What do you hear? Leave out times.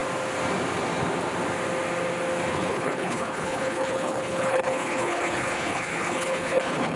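Hydraulic static pile driver's hydraulic system running with a steady whine while its long and short walking boats are test-operated, with a couple of brief knocks.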